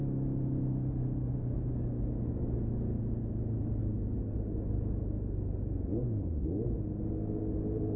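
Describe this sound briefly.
Kawasaki Z900's inline-four engine running as the bike rides along at moderate speed, its note sinking slowly.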